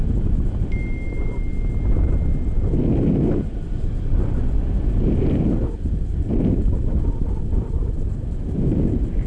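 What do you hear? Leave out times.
Wind buffeting an action camera's microphone in tandem paraglider flight.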